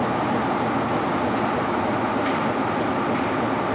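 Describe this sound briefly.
Class 47 diesel locomotive's Sulzer twin-bank V12 engine running at a standstill, a steady throbbing note.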